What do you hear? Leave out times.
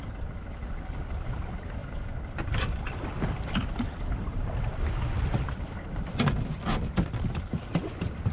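Steady wind and water rumble on a small fishing boat.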